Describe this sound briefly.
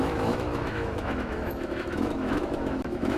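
MXF enduro dirt bike engine running at low, varying revs over rough trail.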